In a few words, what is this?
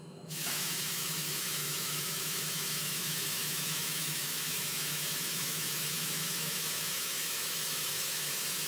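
water tap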